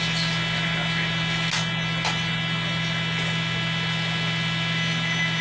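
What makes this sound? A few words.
mains hum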